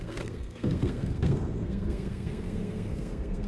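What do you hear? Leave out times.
Bicycle tyres rolling over a wooden plank walkway: a steady low rumble with a few sharp knocks as the wheels cross the boards.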